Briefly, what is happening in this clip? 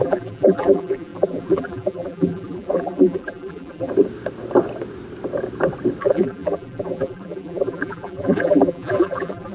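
Small waves lapping and slapping against a plastic kayak hull, a quick, irregular patter of splashes and knocks.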